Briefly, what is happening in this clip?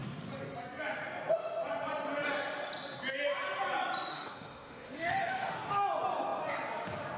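Basketball being dribbled on a hardwood gym floor during play, with players' voices calling out, echoing around the hall.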